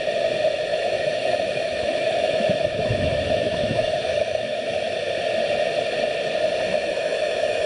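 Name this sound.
scuba bubbles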